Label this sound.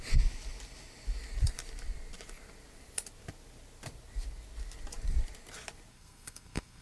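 clicks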